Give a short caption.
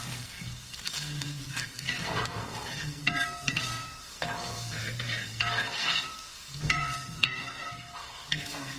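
A long metal slotted spoon stirring and scraping rice and peas around a large stainless steel pan on the heat, with a frying sizzle.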